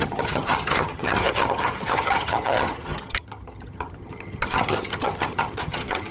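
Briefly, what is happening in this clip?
A hand-held metal scraper picking and scraping flaking rubberized undercoating and rust scale off a truck's steel frame, a rapid, irregular run of scrapes and clicks.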